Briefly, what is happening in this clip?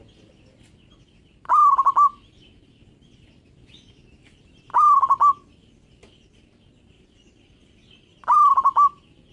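Zebra dove (perkutut) cooing.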